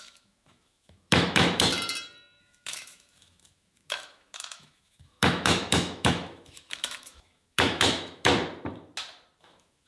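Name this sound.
knocking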